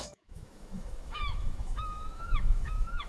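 A flock of geese honking: a few separate calls, then a quick run of honks about three a second, over a low rumble.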